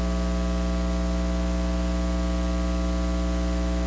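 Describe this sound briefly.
Steady electrical mains hum with a ladder of overtones, unchanging throughout.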